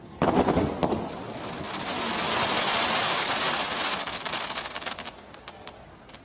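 Barracuda 77-shot firework cake (barrage) firing its last shots: a cluster of loud bangs about half a second in, then a dense crackle of crackling stars that swells and thins out into scattered pops.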